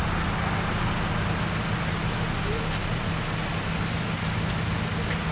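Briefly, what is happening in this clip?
Steady low rumble of a running vehicle, with a thin high whine held throughout and no crossing bell.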